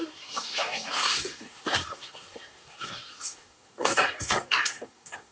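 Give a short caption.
Television audio heard faintly across a room: indistinct voices and a few sharp knocks and clatters from an old black-and-white comedy short.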